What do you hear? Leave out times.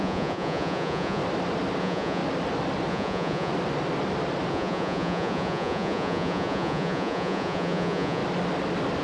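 Steady rushing of wind and water past a car ferry under way, over the low steady drone of the ship's engines.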